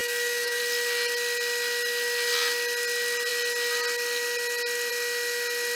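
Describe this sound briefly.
Sherline mini lathe running with a steady high whine while the tool cuts a thin metal shaft, with the hiss of cutting.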